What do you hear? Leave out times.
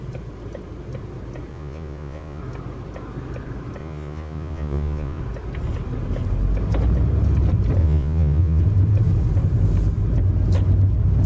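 Car engine and tyre noise heard inside the cabin, a steady low hum.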